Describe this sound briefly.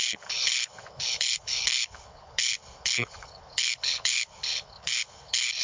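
Corn crake calling.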